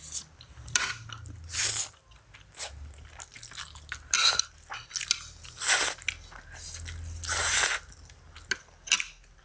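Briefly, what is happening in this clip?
Close-miked eating: two people chewing and slurping noodles.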